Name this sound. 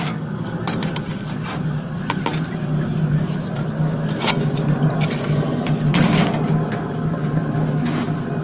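hum and clicks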